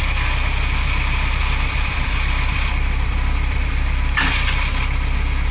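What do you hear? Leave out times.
Diesel engine idling steadily.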